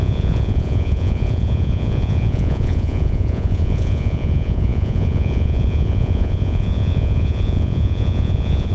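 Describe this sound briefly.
Coach bus driving at speed on the highway, heard from on board: a loud, steady low rumble of engine and road with a steady high-pitched whine over it.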